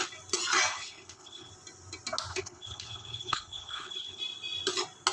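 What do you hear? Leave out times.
Perforated steel slotted spoon scraping and knocking against a kadhai as fried peanuts are scooped out of ghee.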